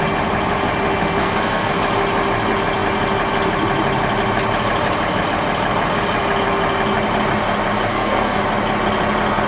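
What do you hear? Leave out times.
Crane's engine running steadily while it holds a fibreglass pool shell on its cables.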